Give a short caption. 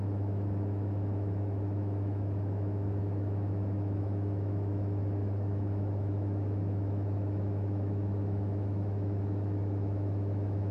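Cockpit drone of a Beechcraft Super King Air 350's twin Pratt & Whitney PT6A turboprops during descent: a loud, steady low propeller hum with airflow rush, unchanging throughout.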